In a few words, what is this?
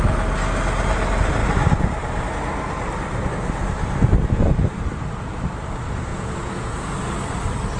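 truck engine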